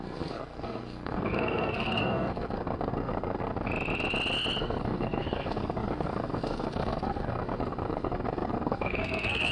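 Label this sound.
animal call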